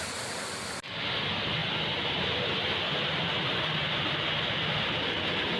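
Motor vehicles driving through a flooded street: water splashing up from an auto-rickshaw's wheels, then, after an abrupt cut about a second in, a steady mix of engines running and water churning under the wheels of three-wheeled carriers and a truck.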